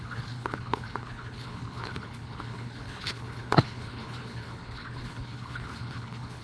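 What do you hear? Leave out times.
Steady rainfall with a low hum underneath, broken by a few sharp drip clicks.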